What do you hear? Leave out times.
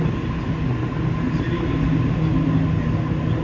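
Electric suburban train running, with a steady hum and a faint high whine.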